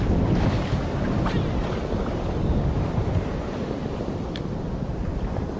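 Wind buffeting the microphone over choppy sea, with waves washing around a fishing kayak and two faint ticks.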